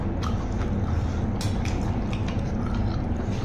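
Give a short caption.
Close-up eating sounds: a mouthful of rice and stir-fry being chewed, with short irregular clicks of a metal spoon and fork on a metal tray, over a steady low hum.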